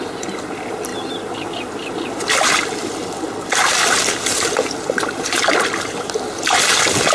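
Water splashing and sloshing in a series of short bursts, starting about two and a half seconds in and coming again and again toward the end.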